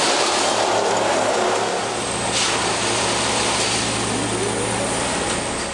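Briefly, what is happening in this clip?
Plasser & Theurer Dynamic Stopfexpress 09-4X track tamping machine working on the track.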